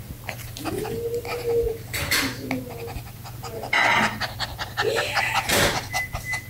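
Rottweiler puppy panting in quick, uneven breaths, loudest about four and six seconds in.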